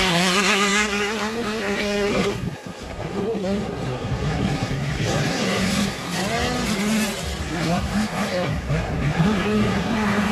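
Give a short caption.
Motocross bike engines revving hard, their pitch rising and falling with each throttle change as they race past.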